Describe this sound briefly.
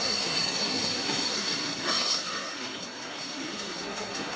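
Freight cars rolling past on steel wheels, a steady rumble on the rails.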